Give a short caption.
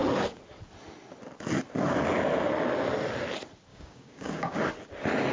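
A long kitchen knife sawing by hand through thick upholstery foam.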